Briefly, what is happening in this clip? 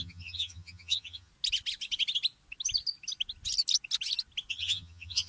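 A goldfinch mule, a goldfinch × canary hybrid, sings a long run of rapid twittering, trilling phrases with short pauses between them. Faint low thuds sound irregularly underneath.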